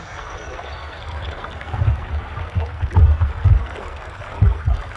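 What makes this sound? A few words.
river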